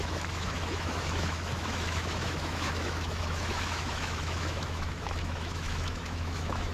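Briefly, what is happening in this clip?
Sea swell washing and splashing over a low sandstone rock ledge, surging and easing, over a steady low hum.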